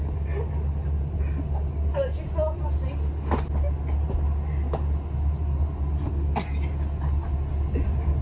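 Steady low rumble of a bus heard from inside the passenger cabin, with a few sharp clicks or rattles, about three and a half and six and a half seconds in.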